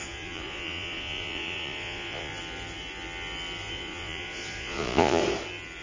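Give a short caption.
Electric hair clipper with a number 4 guard buzzing steadily as it cuts through hair.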